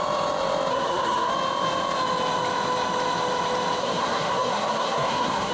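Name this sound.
starter motor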